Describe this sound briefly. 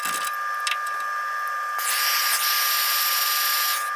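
Pneumatic air chisel hammering continuously, cutting rusted sheet metal out of a truck bed's tail panel, with a few louder stretches.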